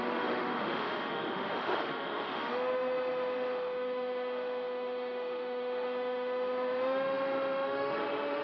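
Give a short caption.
Model Spitfire's motor and propeller running at a steady, high-pitched whine, heard from on board with wind rushing past.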